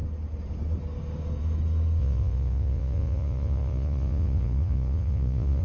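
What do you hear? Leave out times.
Yamaha Fazer motorcycle engine climbing in pitch as it accelerates.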